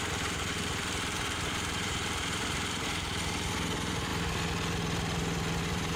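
Single-cylinder Briggs & Stratton 206 cc 5 HP engine of an old CastelMAC garden tiller, running steadily.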